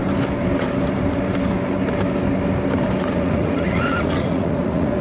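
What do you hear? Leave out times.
Small electric RC crawler (Axial SCX24 Deadbolt) creeping over rocks: a steady motor and gear whine, rising briefly in pitch a few times as the throttle comes on, with scattered clicks and knocks of tyres and chassis on stone.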